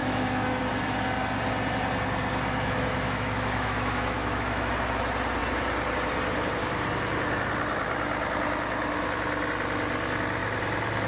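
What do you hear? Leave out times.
Diesel engine of a Mercedes-Benz Actros fire truck idling, a steady low hum that holds unchanged throughout.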